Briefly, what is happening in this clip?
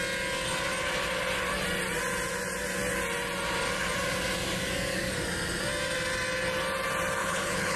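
Racing quadcopter's brushless motors and propellers whining steadily, the stacked pitch rising and falling as the throttle changes while it hovers and darts about.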